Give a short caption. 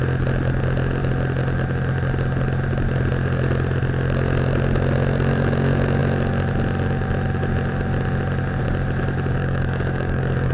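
Motorcycle engine running steadily at cruising speed.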